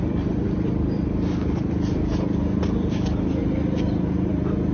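Steady low mechanical hum with a few fixed low tones that never change, and a few faint light scuffs around the middle.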